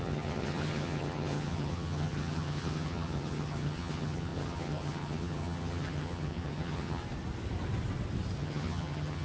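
A center-console boat's four outboard motors running as it cruises past, with wake water rushing and wind noise on the microphone.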